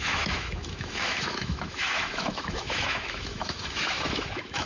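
Shovels scraping and digging into wet mud and gravel, with repeated wet slops and scrapes and a sharp knock about half a second in.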